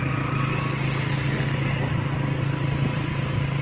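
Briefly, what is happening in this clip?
Motorcycle engine running steadily while riding along a road, with road and wind noise.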